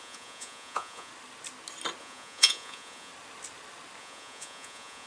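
Clock ticking about once a second, with a few light clicks and clinks as miniature kitchen utensils, a tiny pitcher and a small metal measuring cup, touch the glass mixing bowl; the sharpest clink comes a little past the middle.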